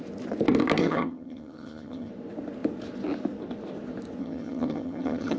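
Pliers clamping onto and working a plastic BOA lacing dial on a snowboard boot: a burst of clicking and scraping about half a second in, then a few scattered small clicks and taps.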